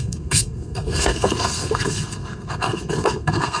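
Paper being pressed and smoothed down by hand on a tabletop while gluing: soft rubbing and rustling, with a sharp tap about a second in and a fainter one near the end.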